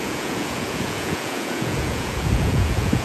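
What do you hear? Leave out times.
Surf breaking and washing up a sandy beach, a steady rush of noise.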